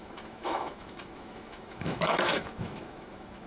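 Card stock being handled and trimmed with scissors: faint paper rustling, with a short, louder crackle of card and blades about two seconds in.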